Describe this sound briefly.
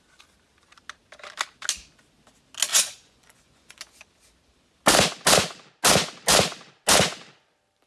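SKS semi-automatic rifle (7.62×39mm) firing two strings of about six shots each.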